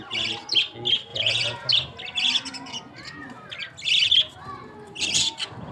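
Pet parakeets (budgerigars and ringnecks) chirping and squawking in quick bursts of high notes, a new burst about every half second.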